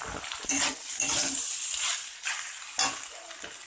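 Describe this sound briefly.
Diced beetroot, carrot and capsicum sizzling in oil in a kadai.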